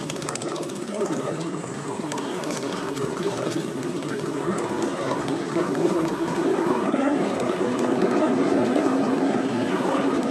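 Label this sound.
engine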